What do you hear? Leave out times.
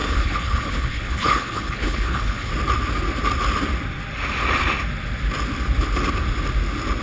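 Snowboard sliding and carving over snow, a steady hiss, with wind buffeting the microphone.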